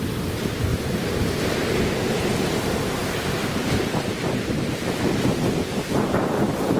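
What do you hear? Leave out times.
Ocean surf breaking and washing up a sandy beach.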